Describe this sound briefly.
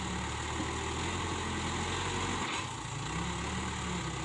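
Case 580K backhoe loader's diesel engine running steadily while the machine works earth with its front bucket.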